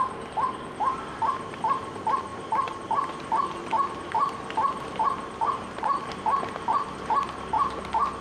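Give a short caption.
White-breasted waterhen calling.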